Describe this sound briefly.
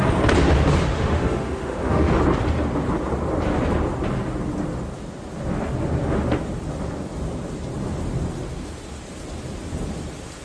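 Steady hiss of rain.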